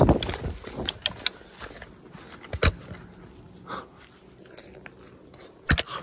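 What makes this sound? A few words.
gel blaster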